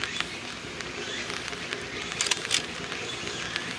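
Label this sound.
outdoor ambience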